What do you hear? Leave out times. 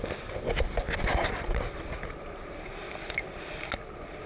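Muffled sound heard through a camera held under the water of a waterfall pool: dull knocks and bubbling thuds.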